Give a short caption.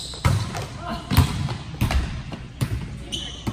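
Volleyballs being struck and bouncing on a gym floor, a string of sharp smacks and thuds that echo in a large hall, with players' voices between them.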